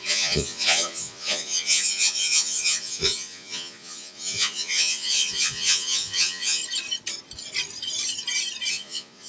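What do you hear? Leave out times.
Wire whisk stirring a thin milky soup mixture in a stainless steel saucepan, its wires ticking and scraping rapidly against the pan, with two short pauses. The mix is being cooked until it thickens.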